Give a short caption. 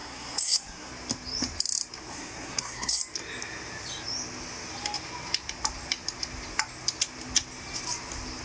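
Irregular metallic clicks and clinks of a socket wrench working the nuts on a chainsaw's side cover.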